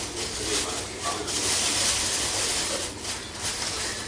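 Clear plastic bag crinkling and rustling as it is handled and opened, in irregular crackly bursts, busiest between about one and a half and three seconds in.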